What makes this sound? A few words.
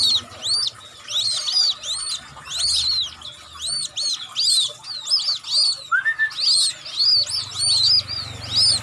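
bird chick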